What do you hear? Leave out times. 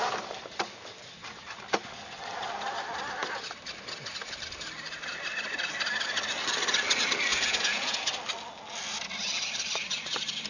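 Battery-powered toy RC trucks driving over grass, their electric motors and gearboxes whining in three spurts, the pitch rising as they speed up, with scattered clicks.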